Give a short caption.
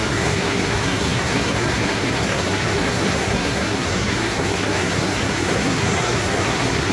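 Shallow rocky stream flowing over rocks and small riffles: a steady rush of moving water.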